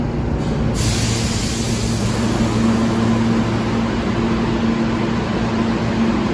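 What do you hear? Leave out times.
R160 subway train in the station: a steady rumble with a low motor hum.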